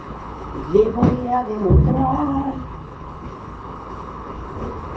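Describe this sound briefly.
A woman's voice singing a short wordless phrase.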